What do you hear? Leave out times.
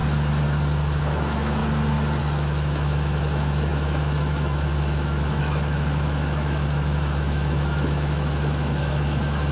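Heritage train moving slowly, with a steady low engine drone throughout.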